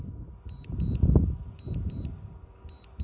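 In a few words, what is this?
drone alert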